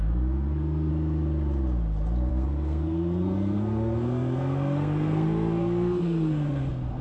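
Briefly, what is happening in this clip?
Honda Beat's naturally aspirated 656 cc three-cylinder engine accelerating through the gears.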